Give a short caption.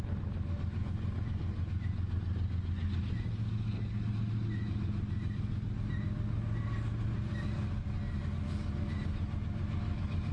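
Freight train of tank cars rolling past at speed, steel wheels on rail: a steady low rumble with a fast, even clatter.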